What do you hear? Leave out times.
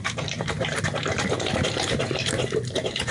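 A dog eating from a plastic tub: a steady run of wet chewing and licking, with clicks and knocks as its teeth and snout hit the plastic.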